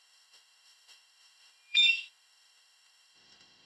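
A single short, bright computer alert ding about two seconds in, dying away quickly; otherwise near silence.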